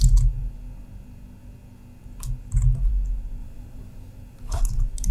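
Scattered clicks and taps of a computer keyboard and mouse at a desk. There are three short clusters, each with a dull low knock: one just after the start, one around the middle, and one near the end.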